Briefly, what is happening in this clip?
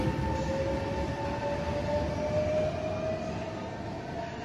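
Trenitalia Jazz electric train pulling away from the platform, its traction motors whining in a slowly rising pitch as it picks up speed, over a steady rumble from the running gear.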